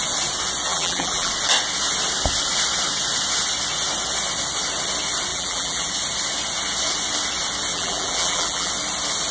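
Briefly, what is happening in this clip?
Steady, even hiss, strongest in the high range, with two faint clicks.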